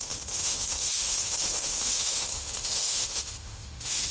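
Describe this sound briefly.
Dry fallen leaves rustling and crackling as a gloved hand pushes through them, in irregular bursts of crinkling.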